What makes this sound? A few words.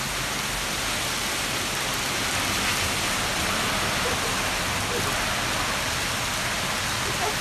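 rain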